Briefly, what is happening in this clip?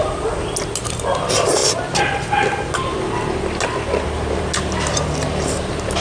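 Dishes and cutlery clinking and knocking at an irregular pace, as at a meal being eaten, with short stretches of faint voices.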